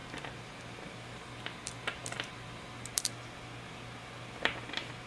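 Small dice clicking as they are picked up one by one from a scattered roll on a gaming table, a sparse run of light, irregular clicks over a steady low hum.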